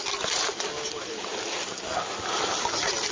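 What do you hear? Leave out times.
Wind buffeting an outdoor microphone: a steady rough rush broken by many sharp crackling pops, with faint voices under it.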